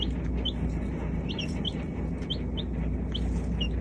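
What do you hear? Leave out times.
Baby chicks peeping: short, high peeps come singly and in quick runs throughout.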